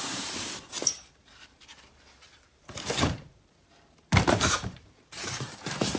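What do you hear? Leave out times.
Unpacking by hand: cardboard and styrofoam packing scraping and rubbing, with sharp knocks as pieces are handled, in irregular bursts with short pauses.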